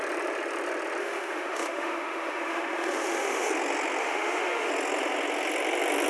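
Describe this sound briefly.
Diesel tractor engine running under load as the tractor churns through deep mud.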